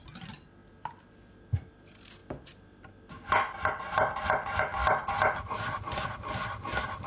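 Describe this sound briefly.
A few taps.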